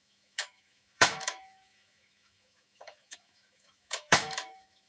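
Custom L85-A2-style 4.5 mm CO2 BB rifle firing two shots about three seconds apart, each a sharp crack followed by a brief ringing tone, with lighter clicks just before each shot.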